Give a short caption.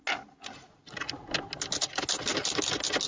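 Short Phillips screwdriver undoing the brass screws of the instrument cluster in the dashboard.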